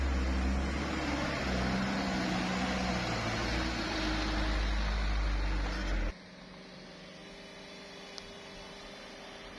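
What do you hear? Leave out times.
Diesel engine of a Mitsubishi Fuso light dump truck driving up close past the camera under load, loud, with its pitch rising and falling.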